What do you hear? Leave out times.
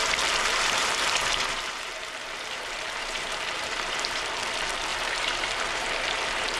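Batter-coated potato pieces deep-frying in hot oil.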